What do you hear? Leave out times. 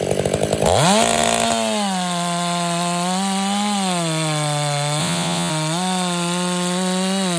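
Stihl 500i fuel-injected two-stroke chainsaw with a dual-port muffler, run at full throttle through log rounds on a 25-inch bar.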